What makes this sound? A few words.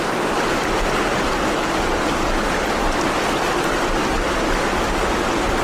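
stream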